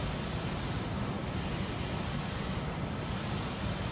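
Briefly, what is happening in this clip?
Steady rushing noise of a spray booth running, its air extraction and reciprocator-mounted spray guns blowing coating onto the parts, with a deep low rumble under a hiss.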